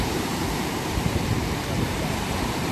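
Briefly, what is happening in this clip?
Small sea waves breaking and washing up a sandy beach at the water's edge, a steady surf hiss that swells as waves come in, with wind buffeting the microphone.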